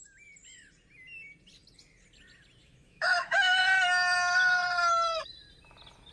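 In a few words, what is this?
birds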